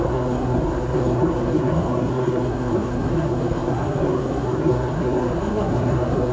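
A narrowboat's inboard diesel engine running steadily under way, an even low hum heard from the bow.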